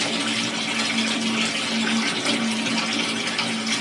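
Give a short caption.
Water gushing steadily from the filler hose into the stainless steel washtub of a 1970s Hoovermatic De-Luxe T5004 twin-tub washing machine, the tub filling for a wash.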